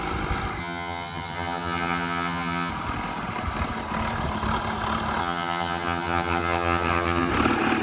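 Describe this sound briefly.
Allis-Chalmers D17 six-cylinder diesel tractor engine running as the tractor is driven along a gravel road, getting steadily louder as it comes closer.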